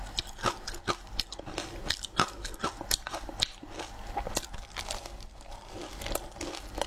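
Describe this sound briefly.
Close-up crunching of matcha-coated ice being bitten and chewed, a rapid, unbroken run of crisp crunches.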